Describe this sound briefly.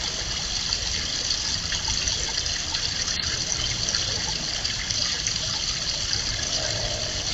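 Small garden-pond waterfall trickling and splashing steadily over rocks.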